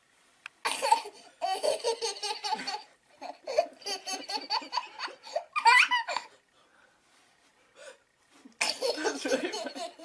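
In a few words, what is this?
baby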